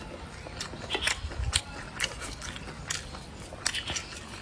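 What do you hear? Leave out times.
A person chewing and smacking their lips while eating braised pork ribs and rice.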